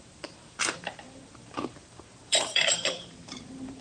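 Metal knife and fork clinking against a plate: a few faint clicks, then a cluster of ringing clinks about two and a half seconds in and a sharp clink near the end.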